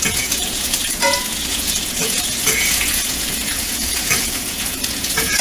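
Bacon sizzling in a frying pan, a steady hissing, while a metal fork turns the strips and clinks against the pan a few times, loudest near the end.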